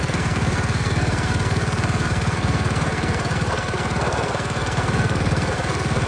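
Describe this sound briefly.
The engine of a moving vehicle running steadily at an even speed, with tyre and road noise over it.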